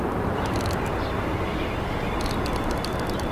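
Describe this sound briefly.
R32 subway train running around an elevated curve: a steady rumble with bursts of faint high clicking and rattling.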